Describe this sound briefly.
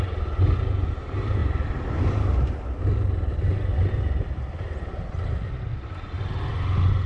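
Motorcycle riding, with its engine running steadily under the rush of wind on the rider's microphone.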